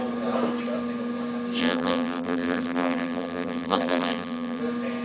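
A steady low hum throughout, over which a meerschaum tobacco pipe is drawn on: a few short, soft puffs and lip sounds about two seconds apart.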